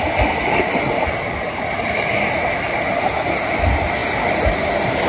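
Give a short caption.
Waves washing onto a beach, a steady rush of surf mixed with wind.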